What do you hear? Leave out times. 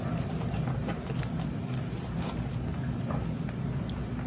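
A rabbit chewing a piece of fig: a quick, irregular run of small crunching clicks, over a low steady hum.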